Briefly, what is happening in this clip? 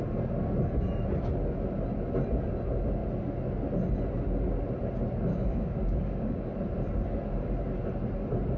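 Tram running along city street track, heard from inside at the front: a steady rumble of wheels on rails and running gear.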